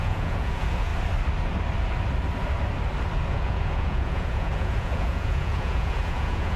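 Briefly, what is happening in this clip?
Inside a Yagan Railway 6050 series electric train running along the line: a steady heavy rumble of wheels, bogies and motors, with a thin constant whine above it.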